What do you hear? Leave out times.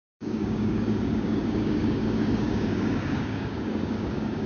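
Otokar city bus howling.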